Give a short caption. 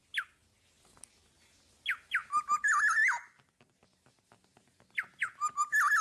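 Black-naped oriole singing: a single falling whistled note.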